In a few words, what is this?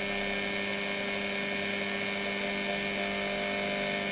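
electric motor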